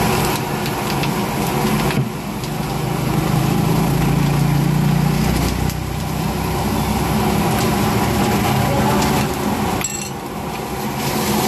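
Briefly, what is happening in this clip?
Yellow noodles being stir-fried in a wok: a metal spatula repeatedly scraping and clanking against the wok, with sizzling over a steady background rush from the gas burner.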